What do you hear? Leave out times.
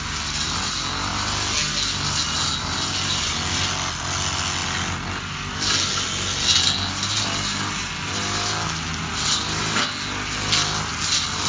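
Honda UMK450T brush cutter, its GX50 four-stroke engine running at high revs as the two-tooth blade cuts tall grass, with sharp ticks as it strikes stems.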